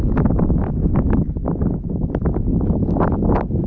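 Wind buffeting the phone's microphone in an open field, a steady low rumble, with many short irregular crackles of dry wheat stubble underfoot.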